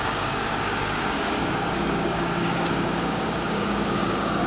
shipyard, novigrad - bicycle, pressure washers, water